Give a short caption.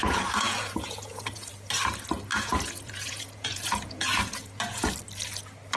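Black plastic spoon stirring thick minced-beef bolognese sauce in a non-stick pot: irregular wet squelches and scrapes, with sharper knocks of the spoon against the pot now and then.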